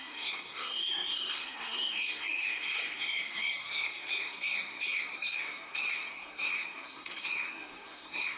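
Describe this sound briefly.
Gulls calling.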